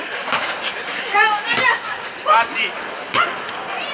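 Children's voices calling and shouting across a football pitch, with three sharp thuds of a football being kicked, about a second apart.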